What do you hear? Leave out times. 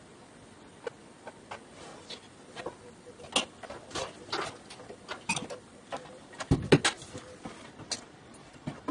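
Scattered clicks and knocks of hands handling workshop gear.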